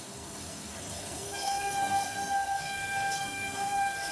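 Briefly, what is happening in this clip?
CNC router spindle cutting through a wooden board, with a steady hiss of compressed air blowing the chips out of the cut.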